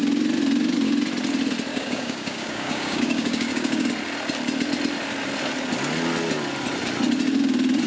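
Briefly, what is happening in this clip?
Sherco 300 SE Factory two-stroke enduro engine revving up and down with the throttle.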